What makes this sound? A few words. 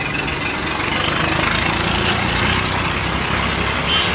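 traffic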